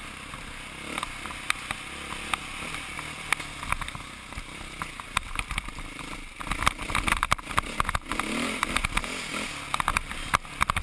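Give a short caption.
Dirt bike engine running under the rider, its revs rising and falling repeatedly as the throttle is worked over a rough trail, with frequent clatter and knocks from the bike bouncing over stones.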